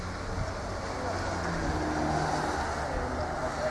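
Steady sound of road traffic, cars passing by on the road.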